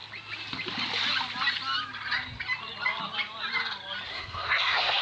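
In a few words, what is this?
cast net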